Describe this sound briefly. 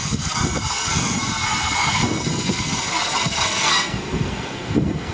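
Class 150 Sprinter diesel multiple unit running slowly into the platform, its engines and wheels making a continuous low rumble.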